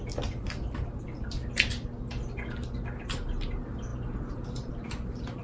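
Cat playing with a feather teaser wand on a wooden floor: scattered light taps and clicks from paws and the wand, with one sharper tap about one and a half seconds in.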